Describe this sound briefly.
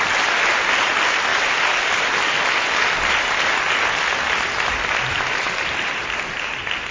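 Audience applauding.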